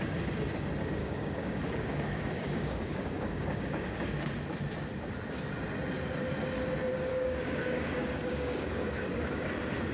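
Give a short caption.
Freight cars of a mixed freight train rolling past: a steady rumble of steel wheels on the rails with clickety-clack over the rail joints.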